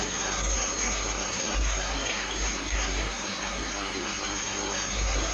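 Low, steady electrical mains hum picked up by the recording microphone, with a couple of faint clicks near the middle.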